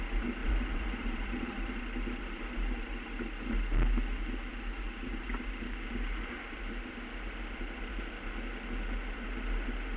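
A car driving on a concrete road, heard from inside the cabin through a dashcam microphone: steady engine and tyre hum, with one thump about three and a half seconds in.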